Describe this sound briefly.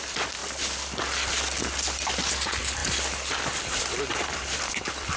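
Outdoor field audio of people on the move: irregular footsteps and small knocks and clicks of gear, with faint voices in the background.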